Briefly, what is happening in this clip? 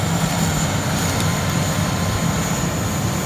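Vögele Super 1800-2 tracked asphalt paver on the move, its diesel engine running steadily.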